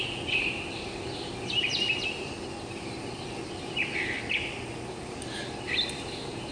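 Birds chirping in short bursts of calls about every two seconds, over a steady low wind and road noise from riding a bicycle.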